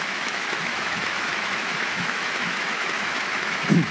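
A large arena audience applauding steadily, a dense wash of clapping with no break. A single voice briefly rises above it near the end.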